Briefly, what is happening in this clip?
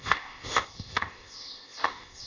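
Meat cleaver slicing onion on a wooden cutting board.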